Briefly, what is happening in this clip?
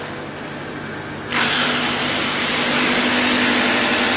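Disc wood chipper running with a steady hum.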